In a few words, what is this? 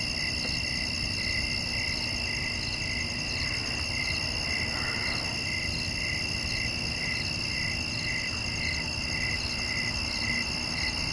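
cricket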